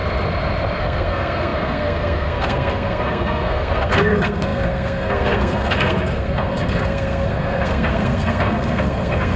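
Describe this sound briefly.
Farm tractor engine running steadily as it tows a grain wagon.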